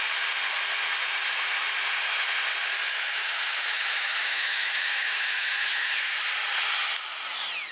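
Dremel rotary tool running at speed with a tiny drill bit chucked in it, a steady high whine, switched off about six and a half seconds in and falling in pitch as it spins down. The bit is wobbling badly because it is too small for the collet to grip.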